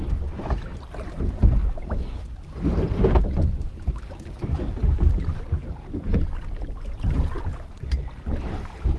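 Wind buffeting the microphone and water slapping against a small boat's hull, an uneven low rumble that rises and falls in gusts, with a few light knocks.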